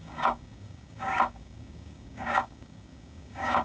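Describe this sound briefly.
Kitchen knife slicing a tomato.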